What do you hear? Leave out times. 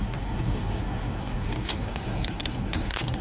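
Kittens' claws scratching and scrabbling on a bookshelf and carpet as they climb and play.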